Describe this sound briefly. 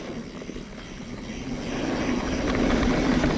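Mountain bike rolling fast down a dirt forest trail: tyre noise over dirt and roots with the chain and bike rattling, swelling and easing with speed.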